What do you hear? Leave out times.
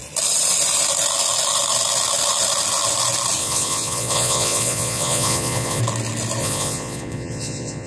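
Dry red lentils poured from a glass jar into an empty nonstick metal pot.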